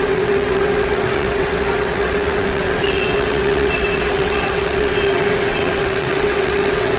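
CNC router spindle running at speed, a steady hum at one constant pitch over an even rushing noise.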